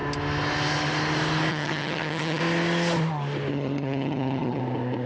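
Ford Sierra Cosworth's turbocharged two-litre four-cylinder running hard at high revs, with a strong hiss of wind and tyre noise. About three seconds in, the engine note steps down to a lower pitch and holds steady there.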